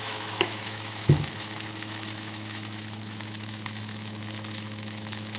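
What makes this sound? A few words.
frying batter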